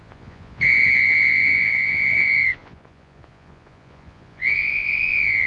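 A police whistle blown in two long, steady blasts, the second shorter and dropping slightly in pitch as it ends.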